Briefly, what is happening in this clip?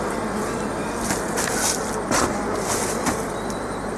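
Insects buzzing steadily in the bush, with scattered light clicks and knocks from the meat bags being handled.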